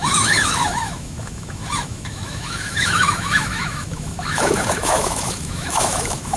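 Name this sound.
fish splashing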